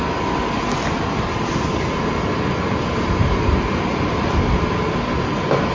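Steady indoor room noise: a low hum and hiss with a faint constant high tone, and a small click about five and a half seconds in.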